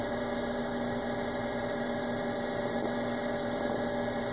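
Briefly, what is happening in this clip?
Steady electrical hum made of several fixed tones at an even level, with a few faint taps over it.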